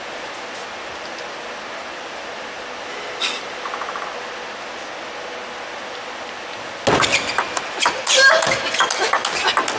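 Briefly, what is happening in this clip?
Table tennis rally in a hushed arena.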